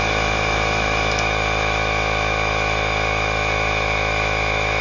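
Milwaukee M12 compact inflator's compressor running steadily, a level hum with many tones, as it pumps up a bicycle tire toward a 33 psi setting. The hum cuts off suddenly near the end.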